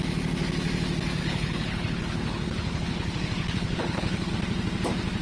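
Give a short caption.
An engine on board the fishing boat, running steadily with a fast, even throb.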